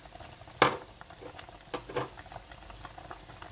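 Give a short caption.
Whole chicken browning in hot oil in a stainless steel pot, sizzling steadily.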